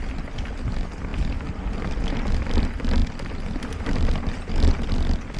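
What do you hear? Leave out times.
Mountain bike riding over a rough dirt and rock trail: steady wind buffeting on the microphone and tyre rumble, with frequent sharp rattles and clicks as the bike jolts over bumps.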